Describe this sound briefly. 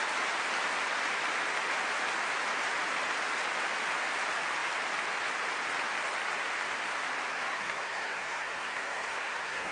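Large theatre audience applauding in an opera house.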